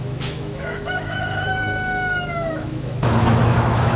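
A rooster crows once, a single drawn-out call of about two seconds whose pitch sags slightly at the end. A little after three seconds a louder steady hiss of outdoor noise starts suddenly.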